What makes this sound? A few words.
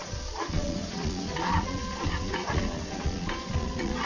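frying food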